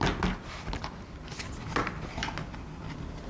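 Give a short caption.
A cardboard gel-polish set box being handled.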